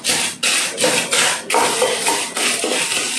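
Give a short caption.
Toor dal (split pigeon peas) being dry-roasted in a pan and stirred with a spatula: a run of short, irregular scrapes and rustles of the lentils shifting against the pan.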